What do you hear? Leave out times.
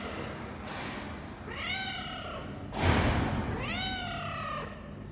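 Tabby cat meowing repeatedly: about five separate meows, each rising and falling in pitch.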